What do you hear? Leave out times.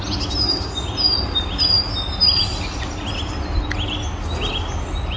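Songbirds singing outdoors.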